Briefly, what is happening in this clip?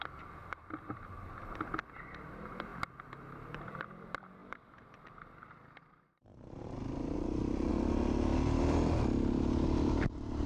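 Scrapes and knocks of a fallen sport motorcycle being handled and lifted off the road, with a vehicle passing in the background. After a sudden break, a vehicle engine runs steadily with loud wind rush.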